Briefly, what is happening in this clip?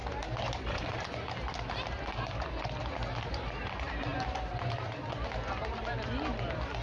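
Horses' hooves clip-clopping at a walk on a paved street, with a crowd's voices chattering.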